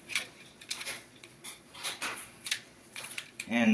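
Light, irregular metallic clicks and scrapes as the parts of a disassembled Smith & Wesson M&P Shield pistol (slide, barrel, recoil spring) are handled and fitted together. A voice starts near the end.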